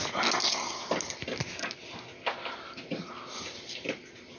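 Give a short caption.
A small handful of British coins clinking and shuffling in a hand, with light rustling from handling.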